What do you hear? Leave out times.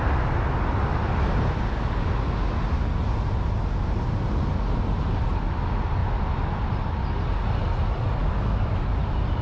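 A car driving on a main road: a steady low rumble of engine, tyre and wind noise.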